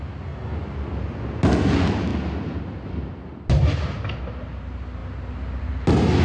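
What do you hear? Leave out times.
Black Cat Diablo 24-shot 60-gram canister shell cake firing in sequence.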